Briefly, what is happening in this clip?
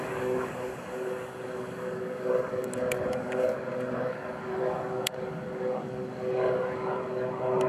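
Boeing 737-800's CFM56-7B turbofan engines at low taxi thrust: a steady whine of several tones as the jet taxis past and turns onto the runway.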